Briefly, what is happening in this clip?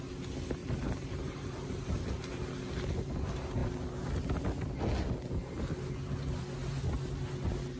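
Motorboat under way at speed: a steady engine hum under loud rushing water and spray along the hull, with wind buffeting the microphone.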